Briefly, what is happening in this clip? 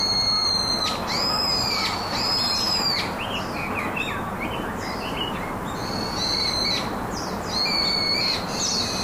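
Birds calling.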